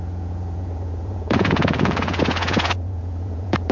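Robinson R22 helicopter air-taxiing low, heard as a steady low drone. About one and a half seconds in comes a rough, rattling burst lasting about a second and a half, and two short sharp noises come near the end.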